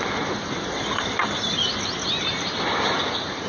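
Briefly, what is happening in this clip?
Goats moving about and feeding in a pen: a scatter of sharp clicks and knocks, some in quick pairs, over a quiet outdoor background with faint bird chirps.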